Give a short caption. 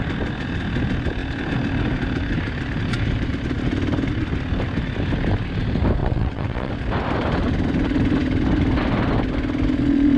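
Trail motorcycle engine running while riding, its note rising and falling as the throttle is opened and closed, over a constant low rumble.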